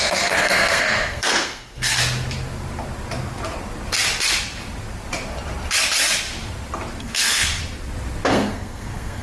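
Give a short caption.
Ratchet wrench undoing the transmission's oil pump bolts.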